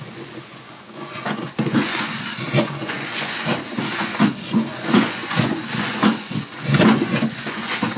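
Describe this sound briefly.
Long-handled gouge hollowing the bowl of a wooden spoon.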